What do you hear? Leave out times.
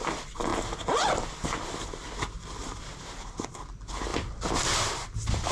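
Gloved hands handling a tactical winter jacket's nylon membrane shell and quilted insulated lining: the fabric rustles and crinkles in irregular bursts, with zippers worked now and then.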